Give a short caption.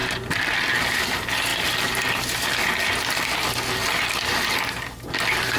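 Frozen coffee cubes clinking and rattling against a polypropylene plastic pitcher as lye is stirred in with a silicone spatula.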